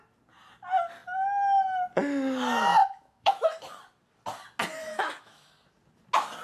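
A young woman coughing and gagging in a series of short bursts, the loudest about two seconds in, with a brief pitched groan between them. It is her reaction to chewing a rotten-egg flavoured jelly bean, as she comes close to vomiting.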